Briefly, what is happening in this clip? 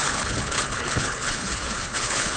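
Heavy rain and gusting wind hitting the car: a loud, steady rushing hiss that swells and eases. It is the rear-flank wind and rain just behind a tornado that has passed over.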